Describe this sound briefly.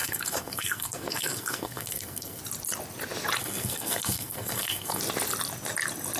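Close-miked chewing of a handful of rice with dal and masala brinjal: wet mouth clicks and crackles that keep up steadily.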